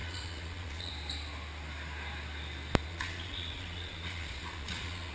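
A volleyball smacking once, sharp and loud, about two and a half seconds in: a hand hitting the ball or the ball striking the court floor. Under it runs the steady low hum of a large gym hall.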